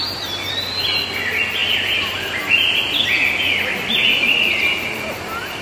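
Small birds chirping and singing, several overlapping calls made of quick rising and falling notes, busiest through the middle.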